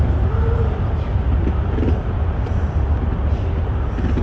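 Hushed ambience of a large congregation bowing in prayer in a big mosque hall: a steady low rumble with a few faint murmured voices.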